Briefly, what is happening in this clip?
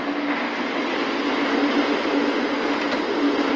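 Gateway Arch tram capsule descending along its track inside the arch leg: a steady mechanical running noise with a constant low hum.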